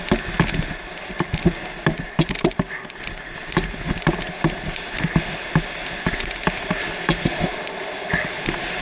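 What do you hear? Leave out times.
Downhill mountain bike rattling and clattering over a rough dirt trail, heard from a helmet camera: a constant run of sharp, irregular knocks and clicks as the bike hits bumps, over a steady rush of wind and tyre noise.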